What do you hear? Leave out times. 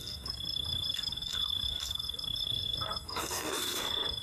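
Night insects, crickets, trilling steadily in a high, pulsing chorus.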